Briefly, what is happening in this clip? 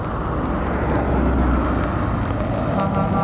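Heavy lorries driving past on a wet road: diesel engines running and tyres hissing on the wet tarmac.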